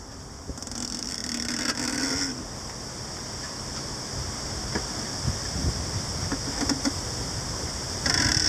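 Tall, densely packed bamboo culms creaking against one another as they sway, over a steady rustle of leaves. The creaking swells louder about a second in and again near the end, with a couple of sharp knocks in between.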